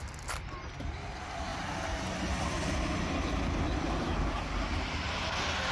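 A classic car's engine running as the car rolls slowly past, getting steadily louder from about a second in. There are a couple of sharp crunching steps at the very start.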